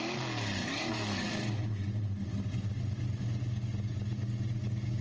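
1969 Plymouth Road Runner's 383 cubic-inch (6.4-litre) V8 at the exhaust, blipped twice near the start so the revs rise and fall, then settling into a steady idle.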